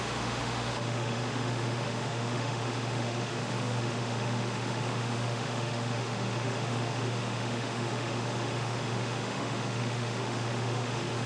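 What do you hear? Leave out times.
Steady low hum.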